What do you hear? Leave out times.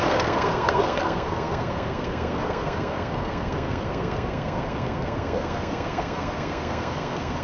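Flowing river water, a steady rushing and burbling with no voices.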